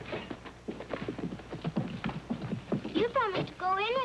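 Horses' hooves clopping irregularly on a dirt street as the horses shift and stop. Near the end a horse gives a loud, wavering whinny.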